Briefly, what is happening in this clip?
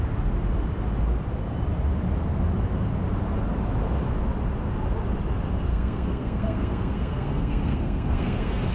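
City street ambience: steady road traffic noise with a deep low rumble.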